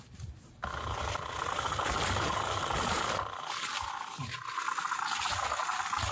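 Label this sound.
room noise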